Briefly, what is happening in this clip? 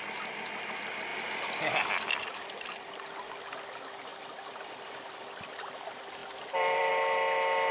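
Electric winch on a large RC semi truck whining steadily as it reels in cable and pulls the truck up a bank, with a stream running underneath.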